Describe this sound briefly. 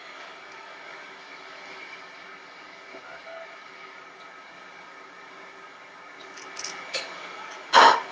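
Metal clinks against a steel cake pan over a faint steady hum.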